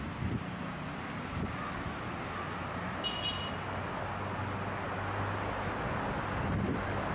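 Steady outdoor background of distant road traffic and wind on the microphone, with a low hum through the second half and a short high beep about three seconds in.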